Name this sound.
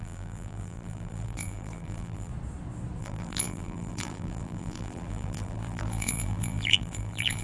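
budgerigar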